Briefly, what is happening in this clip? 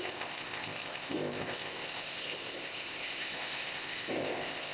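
Semolina puris deep-frying in hot oil.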